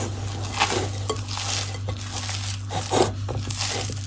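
Hand kneading and punching down risen yeast dough in a ceramic bowl: soft, sticky squishing and tearing of the dough, with a few light knocks of hand and dough against the bowl.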